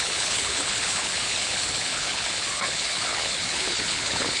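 Chicken, chorizo and vegetables sizzling steadily in a frying pan on a small wood-burning stove, with the wooden spatula stirring and knocking twice against the pan in the second half.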